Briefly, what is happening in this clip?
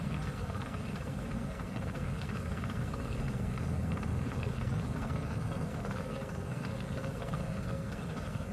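Steady model railway locomotive sound: a continuous hiss like a steam locomotive standing with steam up, over a low engine rumble from a diesel shunter, with light irregular ticking.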